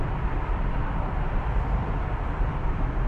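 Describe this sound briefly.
Car driving at night with steady road noise: a low rumble from engine and tyres under an even hiss, with no sudden events.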